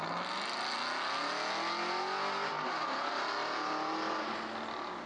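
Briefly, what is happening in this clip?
McLaren MP4-12C's twin-turbo V8 accelerating hard away, its revs climbing in long sweeps broken by several upshifts.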